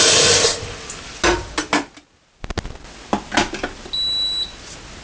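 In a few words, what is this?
electric kettle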